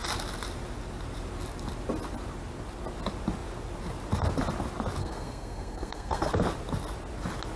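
Scattered light crunches and crackles of a German shepherd puppy's paws and footsteps on icy snow and a snow-covered mat. The sharpest crunch comes a little before halfway, with a cluster about two-thirds through.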